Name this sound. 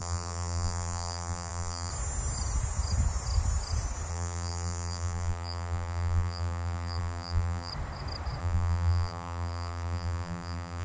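insect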